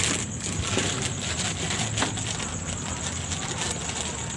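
Night ambience: a steady high-pitched insect trill, with scattered soft clicks and rustling underneath.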